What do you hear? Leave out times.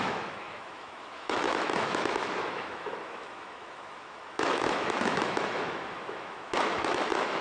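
Aerial fireworks display.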